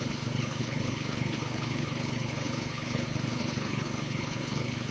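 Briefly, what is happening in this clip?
Small engine running a water pump, running steadily with a fast, even pulse.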